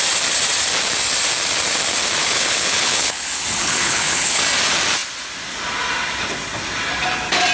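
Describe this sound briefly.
CNC plasma cutting torch cutting a round hole in steel plate.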